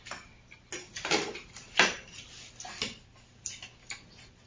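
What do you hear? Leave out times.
Close-up eating sounds: forks clicking and scraping on ceramic plates.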